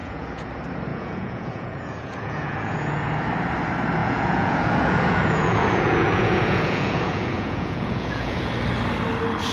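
A large lorry with a trailer passing close by on the street, its engine and tyre noise growing louder to a peak about five seconds in and then fading as it goes by. A brief hiss and a steady tone come in near the end.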